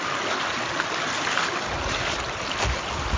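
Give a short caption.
Shallow water washing over a pebble shore: a steady hiss of moving water with scattered small clicks.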